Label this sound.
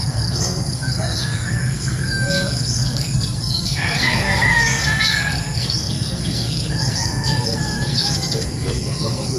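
rooster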